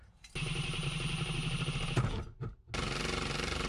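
Cordless impact driver with a drill bit boring holes in eighth-inch steel plate, running in two bursts of about two seconds each with a short pause between, with a fast, even rattle throughout.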